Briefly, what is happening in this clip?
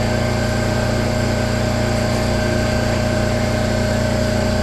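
Shop machinery running: a loud, steady machine hum with several fixed tones.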